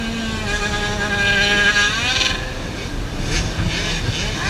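Dirt bike engines running on a motocross track; one bike holds a steady note, then revs up about two seconds in, and another revs up near the end.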